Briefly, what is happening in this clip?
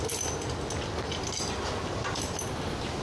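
Light metallic clicks and clinks scattered through, as a tachometer's ring mounting bracket and hardware are handled and fitted against a diamond-plate gauge panel.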